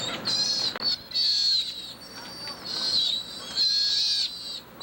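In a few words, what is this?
sea otter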